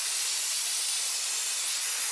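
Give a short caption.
Aerosol chain degreaser hissing in long sprays onto a bike chain.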